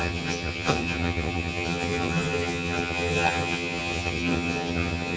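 Rumble and wind buffeting on a chest-mounted action camera as a cyclocross bike rolls over a bumpy dirt trail, with uneven low thuds from the bumps and a faint steady hum underneath.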